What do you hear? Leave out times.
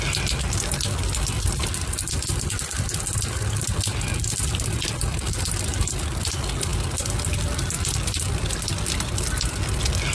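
Campfire crackling.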